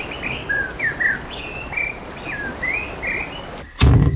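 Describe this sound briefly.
Several birds singing, with many short varied whistled chirps over a steady outdoor hiss, starting after a brief silence.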